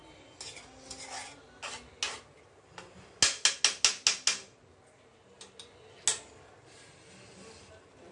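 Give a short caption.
Spatula scraping and knocking against a non-stick kadai as chicken in yogurt is stirred. It gives scattered sharp knocks.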